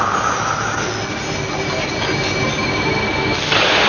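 A train running on the rails: a steady, loud rushing rattle, with a high screech of steel wheels on rail in the first second. The noise surges louder near the end.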